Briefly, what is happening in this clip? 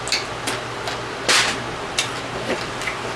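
Close-miked mouth sounds of a person eating rotisserie chicken by hand: scattered wet smacks and clicks of chewing and finger-licking.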